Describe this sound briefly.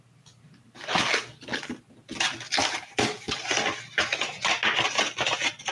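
Foil-wrapped hockey card packs crinkling as they are handled.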